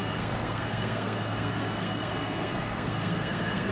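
New York City subway C train, heard from inside the front car, rolling slowly along the platform as it pulls into a station: a steady rumble of the running gear over a constant low hum.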